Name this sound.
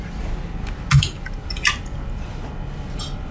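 mouse and keyboard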